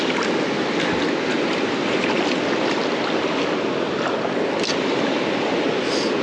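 Steady rush of stream water running over a shallow bed, with one sharp click about four and a half seconds in.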